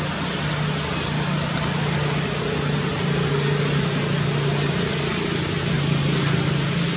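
Steady low mechanical drone of a running motor, with a constant hiss over it.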